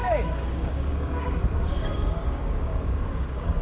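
Street traffic noise heard from a moving scooter: a steady low rumble of engine and wind on the microphone, with passing voices. A voice briefly calls out with a falling pitch near the start.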